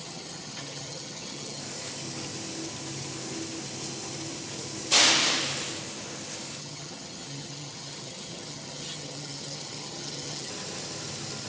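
Plastic film slitting-rewinding machine running with a steady hum. About four and a half seconds in, a sudden loud burst of noise cuts in and dies away within a second.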